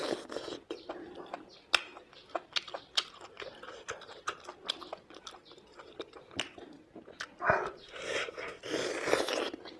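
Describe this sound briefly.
Close-up chewing and biting of buffalo meat: irregular sharp mouth clicks and smacks.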